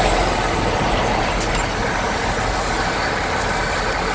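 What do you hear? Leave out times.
Parked diesel locomotive idling: a steady low rumble and hum.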